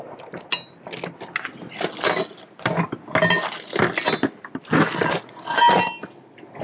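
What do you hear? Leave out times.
Hardware being rummaged out of a plastic bucket: irregular knocking and rustling, with metal parts clinking and briefly ringing a few times.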